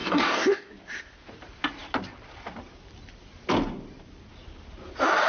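A van door worked by hand: a short scrape ending in a latch click under half a second in, then a single sharp knock about three and a half seconds in. Near the end comes one long harsh call, most likely a crow cawing.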